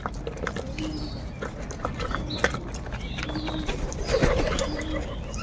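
A flock of house crows feeding: sharp clicks of beaks pecking, scattered calls, and one louder harsh caw about four seconds in. Short low hooting notes and high chirps from other birds come and go.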